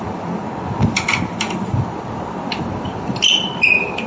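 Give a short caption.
A screwdriver turning and tightening terminal screws on plug-in circuit breakers: a few light metal clicks.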